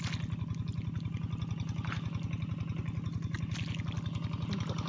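A small engine running steadily with an even low throb, and a few sharp clicks over it, a third of a second, two seconds and nearly four seconds in.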